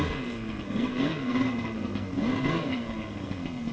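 Snowmobile engine running and revving up and down several times, its pitch rising and falling.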